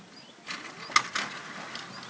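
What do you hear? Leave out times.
Small birds chirping faintly now and then, with a few scattered knocks and clicks.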